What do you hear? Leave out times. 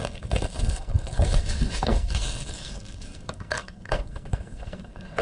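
Panini Chronicles basketball card packs being torn open, their wrappers ripping and crinkling in several bursts, with sharp clicks from handling between them.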